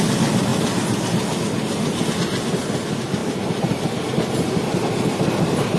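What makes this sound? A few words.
diesel locomotive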